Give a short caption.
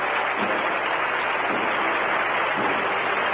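Large crowd cheering and clapping in a dense, steady roar.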